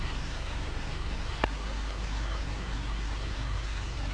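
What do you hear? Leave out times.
Steady hiss and low hum of a silent film transfer with no soundtrack.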